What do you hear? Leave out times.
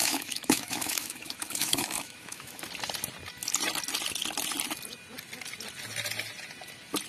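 Water poured from a plastic-bottle fish trap into a plastic bucket of water, trickling and splashing in repeated pours as the catch of small fish and eels is emptied out.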